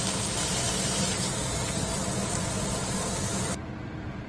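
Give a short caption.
Food sizzling in a hot frying pan.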